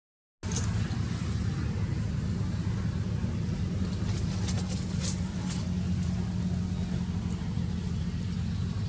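A steady low mechanical hum, like a running motor, that cuts out for about half a second just after the start and then runs on evenly. A few faint light clicks come about four and a half seconds in.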